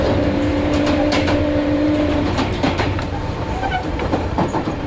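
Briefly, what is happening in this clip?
Running sound inside a Sotetsu 7000 series motor car with a Hitachi GTO-VVVF inverter: steady motor and inverter tones over the rumble of wheels on rail, with small rail-joint clicks.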